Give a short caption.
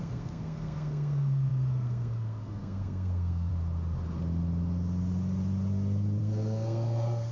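A Honda S2000 with a J's Racing 70RS dual exhaust revving in quick blips, the pitch sweeping up and falling back.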